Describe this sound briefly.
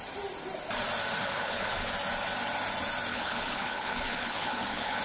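Samsung canister vacuum cleaner running.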